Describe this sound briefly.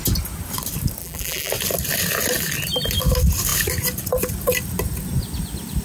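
Water and soaked rice poured from an enamel bowl into a stainless steel colander, the water splashing and pattering through the holes.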